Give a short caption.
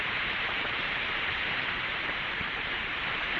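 Steady hiss of HF radio static on an open channel, even and unbroken, strongest in the upper-middle range.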